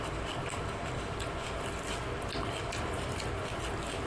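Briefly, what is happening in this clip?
Close-up eating sounds: chewing a mouthful of rice and dal, with many small, irregular wet clicks and smacks. Fingers squish and mix rice into dal on the plate.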